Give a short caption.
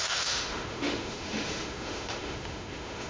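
A few short crunching and rustling noises from a puffed corn snack stick being handled and tasted.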